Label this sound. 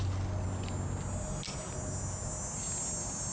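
fishing reel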